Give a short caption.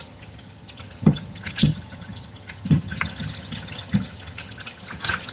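Slotted serving spoon working thick ndole stew in a ceramic bowl: faint wet squelches of the stew and scattered light clicks and taps of the spoon against the bowl.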